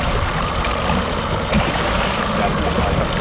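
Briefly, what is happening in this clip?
Steady rush of lake water along a fishing boat's hull, with wind on the microphone.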